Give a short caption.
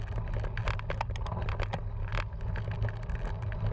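Cyclocross bike ridden over rough ground: a steady low rumble with constant rattling and clicking.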